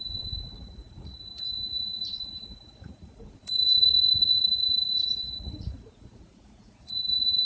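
Nanbu cast-iron wind chime (furin) rung by the wind: its clapper strikes three times, the loudest about halfway through, each strike leaving one high, clear tone that rings on and fades slowly. A low wind rumble on the microphone lies underneath.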